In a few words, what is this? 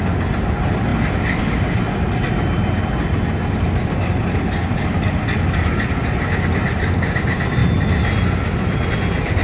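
engine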